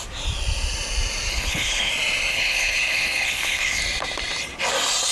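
Sonora gophersnake hissing defensively, air forced past its epiglottis in a steady hiss, with a louder, harsher blast of hiss about five seconds in. This is the threat hiss of a gophersnake cornered and about to be handled.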